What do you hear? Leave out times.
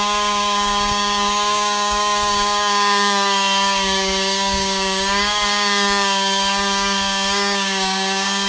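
Gas chainsaw held at full throttle cutting into a tree trunk.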